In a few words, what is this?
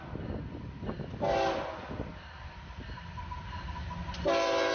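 train horn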